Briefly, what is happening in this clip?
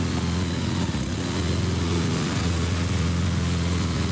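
Gravely garden tractor's engine running steadily while it pushes snow with a front plow blade.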